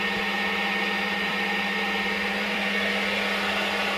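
PDS 7.5 hp (5.6 kW) three-phase CNC spindle, run by a VFD from single-phase power, milling aluminum with a half-inch end mill: a steady tone under a dense, even cutting noise.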